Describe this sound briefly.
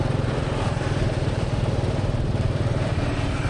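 Steady motor-vehicle street traffic, with motorcycle engines running.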